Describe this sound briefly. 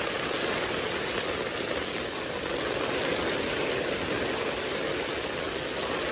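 Heavy downpour: a steady, dense rush of rain pelting the wet street and pavement, swelling a little now and then.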